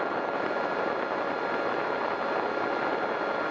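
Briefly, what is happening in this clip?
Skywalker FPV plane's 910kv electric brushless motor and propeller running at a steady cruise throttle, picked up by the onboard camera: an unchanging motor tone over a rush of air.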